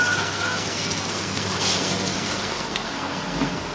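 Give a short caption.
A few sharp plastic clicks and rustles as a top-loading washing machine's water level pressure sensor is handled and pulled free.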